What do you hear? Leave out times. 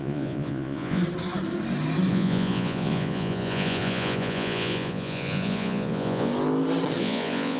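Turbocharged LS V8 in a Nissan S13 drift car, revving up and down hard as it slides, with tyres squealing. Later the revs are held nearly steady as the rear tyres spin and smoke.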